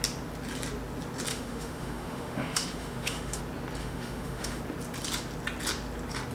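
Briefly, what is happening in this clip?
Two people eating fried samosas: biting and chewing, with irregular crunches of the crisp pastry throughout. A steady low hum lies underneath.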